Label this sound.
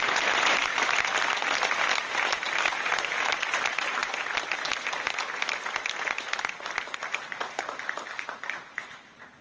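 applause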